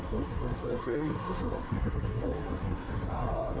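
Steady low rumble of a moving vehicle, with a person talking over it.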